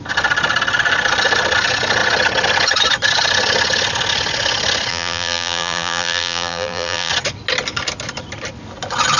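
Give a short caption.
Hand rasp scraping along a wooden tomahawk handle clamped in a steel bench vise, a long steady rasping with brief pauses.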